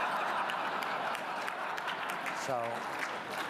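Audience applauding, an even wash of clapping that begins to die down near the end as a man starts speaking again.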